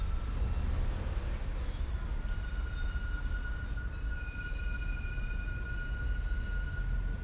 cologne, ubiering, strassenbahnwendehammer
soundmap: cologne/ nrw
wendehammer der strassenbahnen, verkehr der rheinuferstrasse, passanten
project: social ambiences/ listen to the people - in & outdoor nearfield recordings